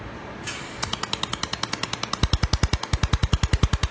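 Handheld laser welding machine firing in a fast, even pulse train of about eleven pulses a second, each with a sharp high tick; from about halfway a deep thump comes with every pulse.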